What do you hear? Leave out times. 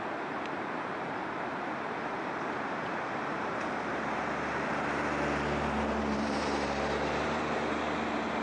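A steady rushing noise.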